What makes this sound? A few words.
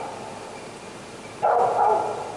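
animal call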